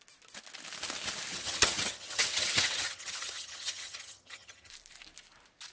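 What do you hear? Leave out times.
Steel jaws of a bench vise being scrubbed by hand with a crumpled pad, in several separate bursts of rubbing, some in an even fast rhythm.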